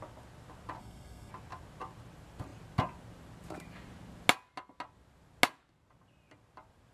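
Irregular light clicks and taps of screwdriver tips and loose saw nuts against a handsaw's wooden handle and saw plate as the saw nuts are unscrewed, with a few sharper knocks about 2.5, 4.5 and 5.5 seconds in.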